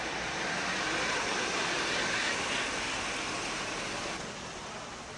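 Street traffic noise: a rushing hiss that swells for about four seconds, like a car going by, then settles to a quieter background.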